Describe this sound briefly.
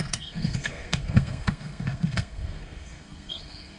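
A pointed hand tool scraping and clicking against the inside of a motorcycle carburettor's float bowl, picking off hardened fuel varnish in short, irregular strokes. Faint bird chirps come through a couple of times.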